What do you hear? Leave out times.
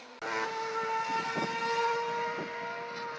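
2012 Formula 1 car's 2.4-litre V8 engine at high revs.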